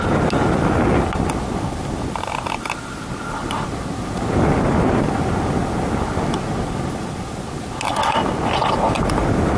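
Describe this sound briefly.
Airflow rushing over the microphone of a camera carried in flight under a paraglider, rising and falling.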